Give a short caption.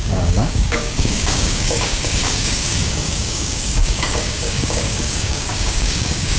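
Shrimp sizzling in hot oil in a stainless-steel wok while being stirred, with the utensil clicking and scraping against the pan.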